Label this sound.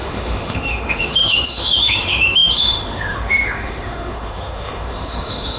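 bird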